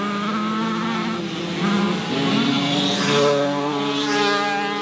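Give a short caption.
Several small two-stroke moped engines revving as the bikes race round a dirt track. Their overlapping pitches keep rising and falling with each throttle change.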